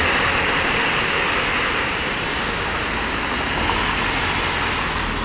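Street traffic noise: a steady rush of passing vehicles that eases off slowly, with no clock chime.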